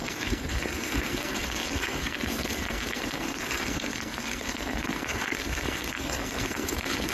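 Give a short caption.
Footsteps crunching on a dirt road at a walking pace, as a series of irregular short crackles.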